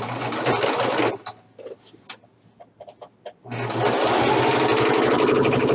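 Domestic sewing machine stitching a waistband closed in two runs: a short burst at the start, a pause with a few small clicks, then a longer, steady run of rapid stitching from a little before the four-second mark.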